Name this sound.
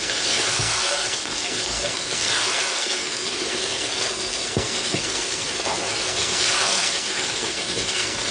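frying pan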